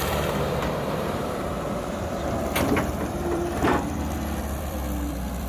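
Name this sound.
excavator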